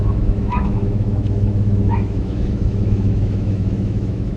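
A steady low mechanical hum, with faint short chirps above it twice.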